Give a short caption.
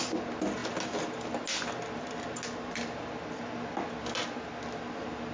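Plastic snap clips of an Acer Aspire One netbook's LCD bezel clicking and snapping as the bezel is pried away from the screen lid by hand.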